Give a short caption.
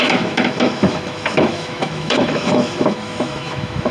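Irregular clicks and knocks of hands and a screwdriver working inside the hollow sheet-metal rear cargo door of a Ford E350 van, fumbling to reconnect the power door-lock actuator's electrical connector.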